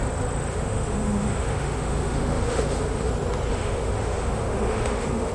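Honey bees buzzing around an opened hive and a lifted brood frame: a steady colony hum.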